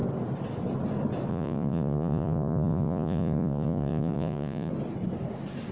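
Rolling thunder after a lightning flash: a long, low rumble that grows to its loudest about two and a half seconds in and then slowly dies away.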